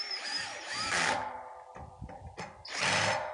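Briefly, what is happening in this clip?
Power drill driving self-tapping screws into the aluminum cover of a satellite dish base.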